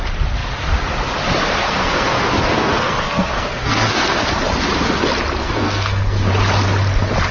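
Surf washing onto a beach, with wind on the microphone. A boat engine's low steady hum comes in about five and a half seconds in.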